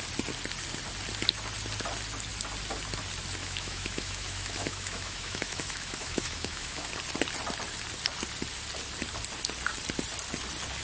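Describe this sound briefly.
Steady rain falling, a constant patter with many individual close drops ticking.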